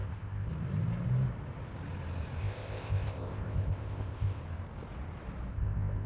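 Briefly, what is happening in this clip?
Double-stack intermodal freight train rolling slowly past on jointed yard track.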